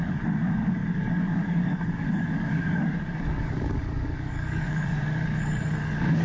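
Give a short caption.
Motorbike engine running while riding.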